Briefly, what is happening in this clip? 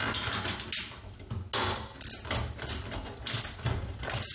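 Hardware being fitted to a steel wheelbarrow tray by hand: uneven runs of metal clicks, clinks and knocks as bolts go through the tray and brackets.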